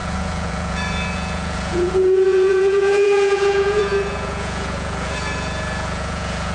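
Steam locomotive whistle, most likely that of Baldwin No. 26, sounds one steady blast of about two and a half seconds starting about one and a half seconds in. It plays over a steady low hum from the train.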